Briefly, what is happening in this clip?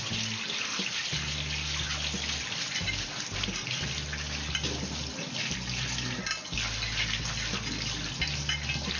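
Tap water running and splashing onto a flat metal tawa (griddle) in a steel sink while hands rub it clean, rinsing it after scrubbing.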